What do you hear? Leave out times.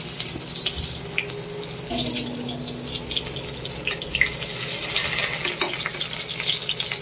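Ivy gourd and potato frying in hot oil in an iron kadai: a loud sizzle with crackles.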